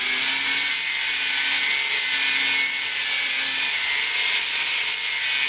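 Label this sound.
angle grinder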